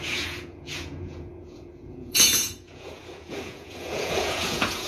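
Rustling and rubbing as a stack of paper kites is handled, with one loud, sharp clink about two and a half seconds in.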